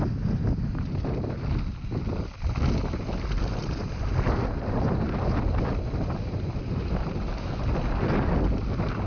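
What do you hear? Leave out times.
Wind buffeting an action camera's microphone during a fast mountain-bike ride over a rough dirt trail, with scattered clicks and knocks from the tyres and bike over stones and bumps.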